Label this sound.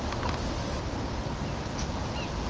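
outdoor ambience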